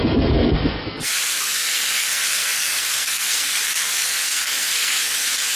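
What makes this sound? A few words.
thunderstorm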